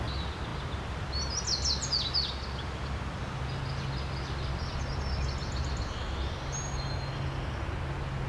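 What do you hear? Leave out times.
Forest ambience: several short spells of birds chirping and singing over a steady low rumble.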